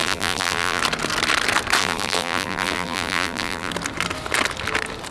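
Irregular crinkling and rustling from a plastic instant-noodle packet being handled, mixed with dry fallen leaves rustling underfoot.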